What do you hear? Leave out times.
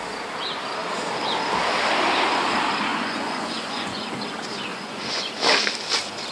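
Outdoor ambience carried by a steady, high, rapidly pulsing insect chirp.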